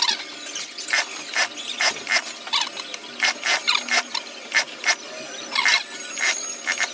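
Scattered light clicks and ticks from work at an industrial sewing machine as a jacket's folded edge is fed under the needle, irregular and sometimes in quick pairs. There is a faint, short high squeak about halfway through.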